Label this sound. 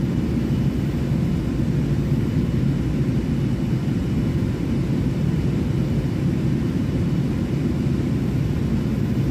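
train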